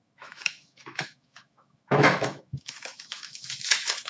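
Hockey cards and their packaging being handled on a glass counter: a few light taps, then a louder rustle about halfway through, followed by a quick run of crinkling and clicking.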